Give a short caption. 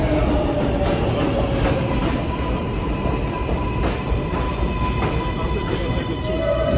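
R142A subway train pulling into the station: wheels clattering on the rails, the motors' whine falling in pitch as it slows.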